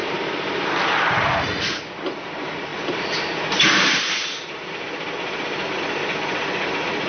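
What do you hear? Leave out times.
Semi truck's diesel engine idling steadily.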